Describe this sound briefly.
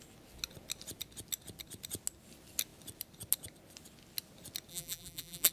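Barber's scissors snipping through hair, soft and close.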